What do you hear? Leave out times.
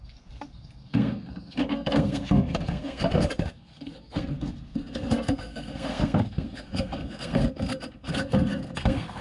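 Corrugated plastic heater duct hose being pushed and worked into a wooden cabinet: irregular rubbing and scraping with knocks against the wood.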